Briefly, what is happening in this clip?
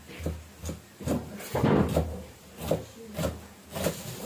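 Cleaver chopping green vegetable stalks on a thick round wooden chopping block.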